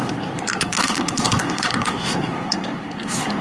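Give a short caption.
Typing on a computer keyboard.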